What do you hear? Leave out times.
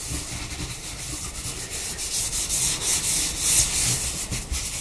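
A small pad rubbed back and forth over a sheet of printed paper.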